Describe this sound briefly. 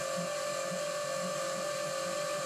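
CNC milling machine spindle spinning up.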